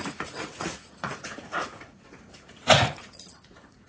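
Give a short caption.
Two dogs play-fighting on a concrete floor.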